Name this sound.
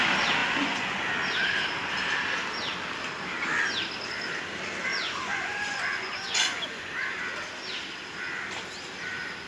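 rooster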